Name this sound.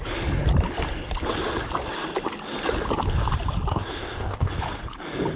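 wind and water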